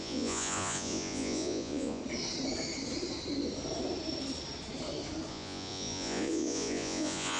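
Homing pigeons cooing throughout, a continuous low warbling murmur. Two short bursts of noise break in, about half a second in and again near the end.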